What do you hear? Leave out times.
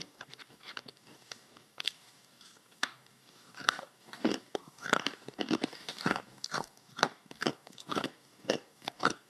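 Close-miked biting and chewing of a hard, chalky grey block.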